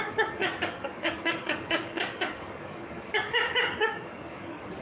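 Rose-ringed parakeet giving a run of short, quick chattering notes, about three a second, with a brief cluster of a few more past the middle.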